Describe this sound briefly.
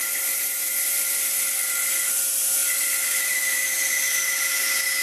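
Bandsaw running with a steady whine and hiss as its blade cuts slowly through a thick laminated hardwood block, following a curved line.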